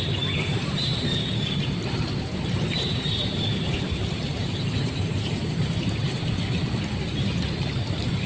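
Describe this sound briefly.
Steady sound of running water trickling.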